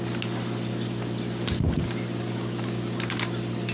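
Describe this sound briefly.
Zip-top plastic bags crinkling as raw crappie fillets are put in with the breading.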